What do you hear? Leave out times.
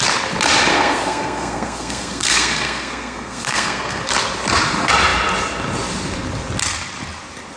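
Hockey pucks being shot with sticks and striking a goalie's pads and the rink boards: several sharp cracks and thuds at uneven intervals, each echoing in the arena.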